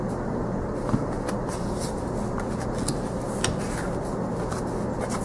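Tarot cards being handled and laid down on a cloth-covered table: a few soft clicks and taps of the card stock over steady, faint room noise.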